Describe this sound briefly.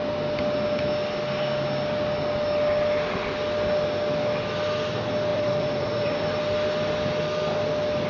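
Canister vacuum cleaner running steadily with a steady whine over its suction noise, its floor brush being drawn over a cat's fur.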